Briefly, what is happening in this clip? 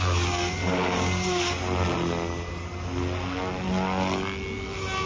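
Align TB40 electric RC helicopter in flight, its main rotor spinning at about 2750 rpm and giving a steady, pitched blade hum.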